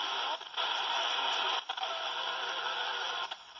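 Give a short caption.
Retekess PR15 pocket radio's speaker on AM medium wave, giving out a steady hiss of static while it is tuned across the band.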